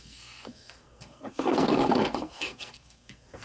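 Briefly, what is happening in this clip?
Handling noise.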